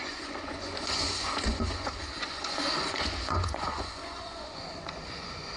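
Hockey skates scraping and carving on rink ice, with sharp clacks of sticks and puck. The loudest knock comes about three seconds in, over a steady low hum.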